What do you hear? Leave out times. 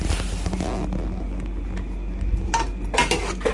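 A metal spoon stirring lentils and pork in a large aluminium stockpot.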